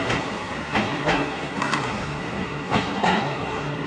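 Seibu 4000-series electric train moving slowly across the depot tracks, its wheels knocking over rail joints and points in an irregular series of clacks, the loudest at the start and about three seconds in, over a steady low hum.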